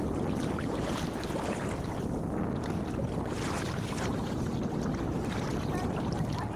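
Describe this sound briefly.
Wind buffeting the microphone over the wash of choppy water against a kayak's hull, with a few splashes from paddle strokes.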